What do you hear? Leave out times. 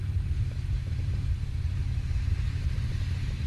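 Steady low rumble, with a few brief sharp clicks scattered through it.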